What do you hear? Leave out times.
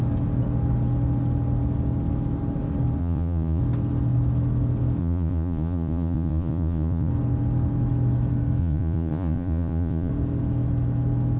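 Airbus A330-900neo's Rolls-Royce Trent 7000 engines at takeoff thrust, heard inside the cabin as a loud, steady deep drone with steady humming tones.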